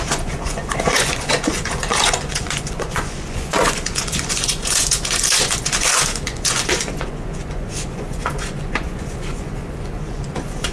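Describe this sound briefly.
Trading card pack being torn open, the wrapper crinkling, with cardboard and cards handled in between.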